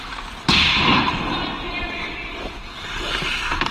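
One sharp crack of a hard hit on the ice, such as a puck or stick striking the boards, comes about a second in and rings out in the rink. Skate blades scrape on the ice around it, with a few lighter clicks near the end.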